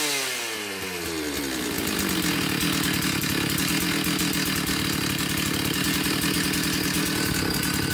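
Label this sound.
chainsaw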